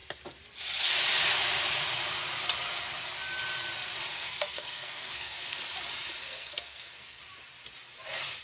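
A sudden loud sizzle from a hot steel wok about half a second in, as wet ingredients hit the frying onion. It fades slowly over several seconds, while a spatula stirs and scrapes against the pan.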